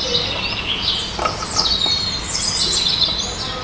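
Birds chirping in the background in short high rising and falling notes, over a faint steady background hiss. A faint soft knock about one and a half seconds in, as small gooseberries are dropped into a mortar.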